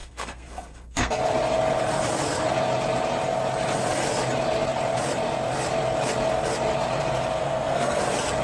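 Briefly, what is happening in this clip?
Pine boards knocked and shifted on a wooden workbench, with many sharp knocks.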